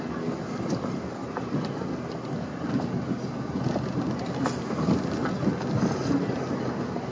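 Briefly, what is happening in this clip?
A vehicle moving slowly over a grass field, with a steady low engine hum and rumble.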